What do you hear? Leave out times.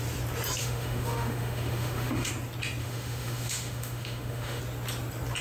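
Spoons and chopsticks clinking against bowls on a metal tray in scattered light clicks, with chewing, over a steady low hum.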